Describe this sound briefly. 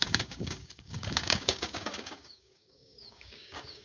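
Domestic pigeon taking off and flapping its wings.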